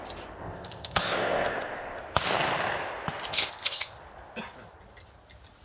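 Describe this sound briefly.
Shotgun shots on a clay range.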